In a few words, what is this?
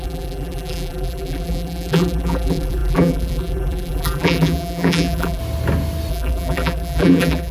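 control arm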